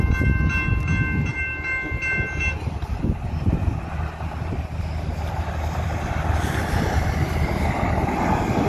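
Grade-crossing warning bell ringing steadily, then cutting off about two and a half seconds in. Underneath, a low rumble with irregular thumps from the passing freight train on the rails, with a growing rushing noise near the end.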